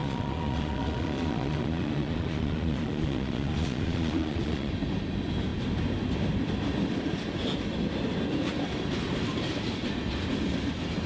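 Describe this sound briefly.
Freight train cars rolling past at close range: a steady rumble with the wheels clattering over the rail joints.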